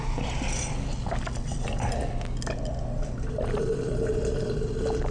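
Two people gulping carbonated ginger ale from glasses, with small liquid and glass clicks and a faint held hum.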